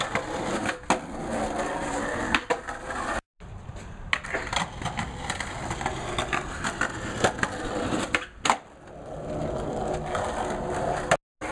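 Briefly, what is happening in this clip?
Skateboard wheels rolling on concrete and asphalt, with sharp clacks of the board popping and landing scattered throughout. The sound cuts out abruptly for a moment a few times.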